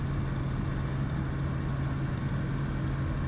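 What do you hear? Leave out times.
Helicopter in flight heard from inside the cabin: a loud, steady drone of engine and rotor with a strong low hum.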